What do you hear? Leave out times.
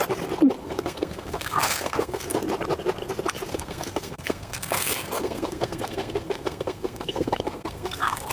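Close-up crunching and chewing of a flaky pastry tart, with many small crackles and snaps as the pastry layers break and a few louder crunches along the way.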